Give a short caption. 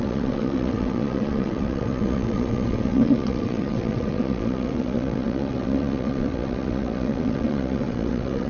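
Scania P truck's diesel engine idling steadily, heard from inside the cab as a low, even rumble.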